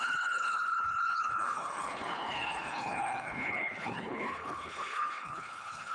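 Police SUV siren sounding a slow wail: its pitch falls over about four seconds, then snaps back up and rises again.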